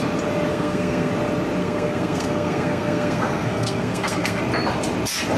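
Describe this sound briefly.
Steady mechanical drone of forge-shop machinery.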